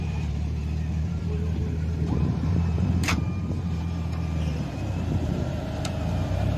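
Toyota Land Cruiser 4x4 engine idling steadily, with a sharp click about three seconds in.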